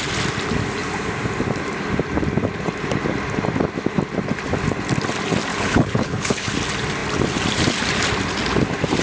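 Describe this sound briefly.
Wind buffeting the microphone over a boat's steady hum, with water sloshing and splashing at the hull where a hooked bluefin tuna lies at the surface. A few brief louder gusts or splashes break the steady noise.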